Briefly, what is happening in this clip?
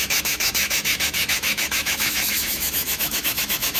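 Sandpaper rubbed by hand back and forth along a forged steel knife blade made from twisted wire.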